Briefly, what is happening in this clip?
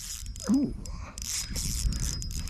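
Spinning reel being wound in several bursts of cranking, its gears whirring, over a heavy rumble of the rod being handled close to the microphone.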